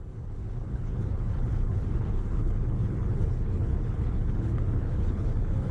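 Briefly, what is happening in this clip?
Car driving at highway speed.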